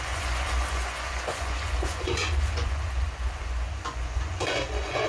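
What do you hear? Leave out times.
Spinach frying in olive oil in a pan, sizzling steadily.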